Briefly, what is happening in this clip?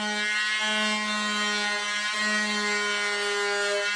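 Handheld electric router running without a break, a steady high whine whose pitch dips and recovers several times as it is pushed through the cut, rounding over the edge of a wooden panel.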